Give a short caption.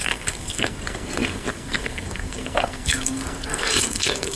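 Close-miked chewing and biting of buttery lobster tail meat: irregular wet clicks, smacks and crackles from the mouth, heavier in a few bursts of bites.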